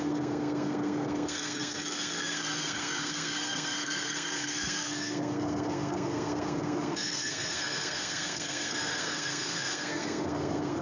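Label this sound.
woodworking machine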